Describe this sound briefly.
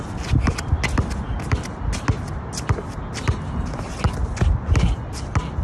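Basketball dribbled hard on a concrete outdoor court.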